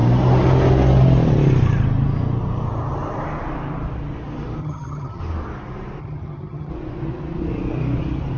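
A motor vehicle passes close by on a city street. Its engine note is loudest about half a second in and falls in pitch as it moves away, leaving a steady rumble of traffic that swells again near the end.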